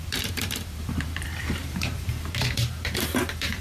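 Irregular light clicks and taps of small makeup items being handled and fumbled, a few early on and a quicker run near the end.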